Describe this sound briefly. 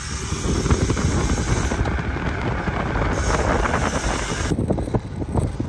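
Wind buffeting the microphone of a camera carried on a fast-ridden gravel bike, over a steady low rumble.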